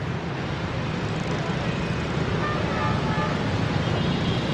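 Steady low rumble of city road traffic, with a few faint short high tones in the middle.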